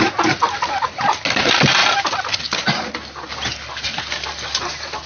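Chickens clucking amid scattered knocks and clatter, with a louder rushing burst about two seconds in.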